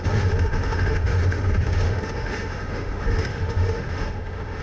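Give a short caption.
Motorcycle engine running on the move, with wind buffeting the helmet-mounted microphone in heavy low gusts.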